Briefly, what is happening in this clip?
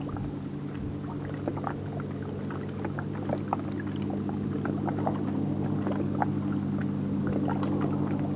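Motorboat engine running.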